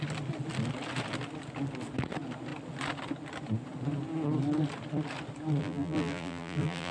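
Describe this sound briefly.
A colony of honeybees buzzing on an exposed, bee-covered comb.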